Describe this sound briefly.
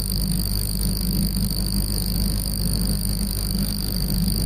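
Steady background noise of a computer recording setup: a low electrical hum with constant high-pitched whining tones, unchanging throughout.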